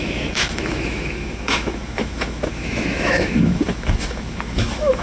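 Clear plastic bead-storage case being handled and unlatched: two crisp plastic clicks about a second apart, then softer ticks and taps of the lid and cubes.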